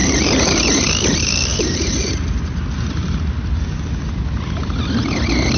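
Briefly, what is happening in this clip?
Electric RC desert buggy on a 3S LiPo driving hard through loose sand: its motor and gears whine, rising and falling with the throttle, over the hiss of sand thrown by its paddle tyres.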